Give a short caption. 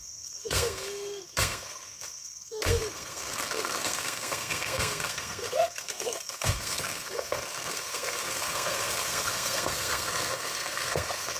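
A machete or knife chopping into a banana plant's trunk.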